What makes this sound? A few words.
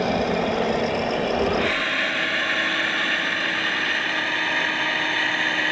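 RC excavator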